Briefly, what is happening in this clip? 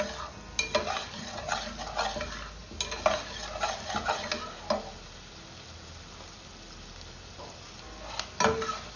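A spoon stirring and scraping diced onions around a stainless steel saucepan, in short repeated scrapes and taps against the pan.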